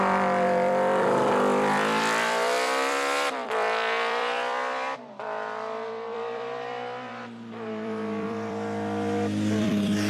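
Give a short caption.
Classic Honda racing motorcycle engine revving hard as it approaches through a bend and accelerates away.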